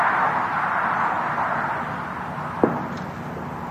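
Spectators applauding after an approach shot, the clapping fading away. One short sharp sound comes near the end.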